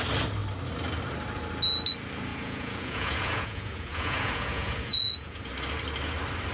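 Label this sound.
bus engine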